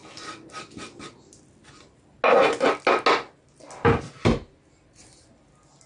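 A metal spoon knocking and scraping on a wooden cutting board while gathering cake crumbs: light clicks at first, a quick cluster of loud knocks about two and a half seconds in, and two more about a second later.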